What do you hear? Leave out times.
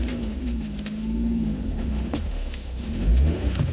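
A car driving, a steady low rumble with several heavier surges.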